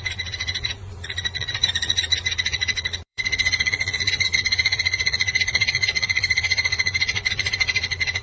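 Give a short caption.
Caged takur tenggeret barbet singing.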